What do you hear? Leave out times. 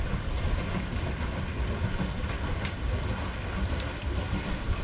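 Low, uneven wind rumble on the microphone, with a few faint ticks.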